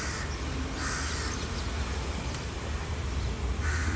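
Crow cawing three times, short harsh caws at the start, about a second in and near the end, over a steady low rumble.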